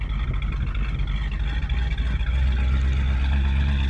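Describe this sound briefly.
1977 Dodge Chinook motorhome's engine, just started, pulls away and drives slowly along a dirt track. Its drone swells and eases with the throttle. Wind and road noise reach the microphone mounted outside on the body.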